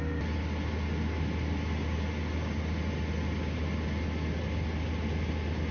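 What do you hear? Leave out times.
Flatbed tow truck running on the road, a steady low engine drone under road and wind hiss.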